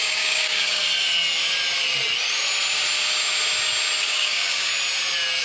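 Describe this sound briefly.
Corded angle grinder cutting through the steel end of a handbrake cable that has corroded into an aluminium rear brake caliper: a loud steady high whine with the hiss of the disc on metal, its pitch dipping briefly a couple of times as the disc bites.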